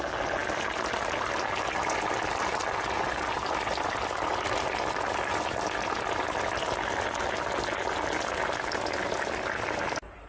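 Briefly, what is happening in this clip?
Pot of thick beef and potato curry boiling hard.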